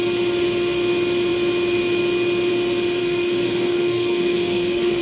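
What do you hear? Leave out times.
Shop vacuum motor running steadily: a constant whining hum over an even rush of air, with no change in speed.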